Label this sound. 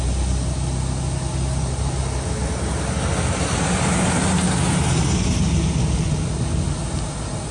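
car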